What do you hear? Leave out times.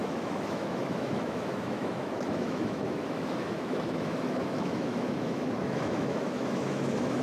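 Triple 300 hp Mercury outboards on a Boston Whaler 350 Realm running hard through rough water.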